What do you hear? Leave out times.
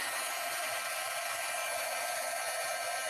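Wagner electric heat gun blowing hot air with a steady whine, melting gold embossing powder on a card.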